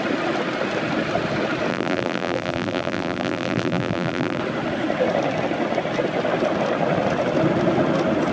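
Steady rushing noise of a racing wheelchair rolling fast downhill: its narrow tyres on damp asphalt, with passing air.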